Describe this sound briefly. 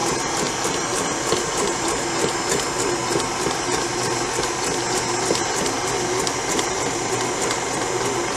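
Electric stand mixer with a wire whisk running steadily, beating flour into cake batter.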